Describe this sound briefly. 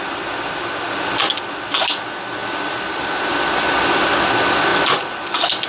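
Spring-loaded solder sucker (desoldering pump) snapping as solder is sucked off the stepper motor pins of a circuit board.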